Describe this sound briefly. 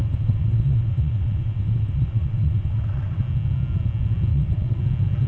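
Steady low rumble of wind buffeting an outdoor nest camera's microphone.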